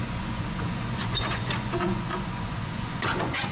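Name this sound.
hand tools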